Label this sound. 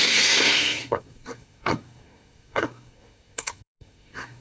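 computer clicks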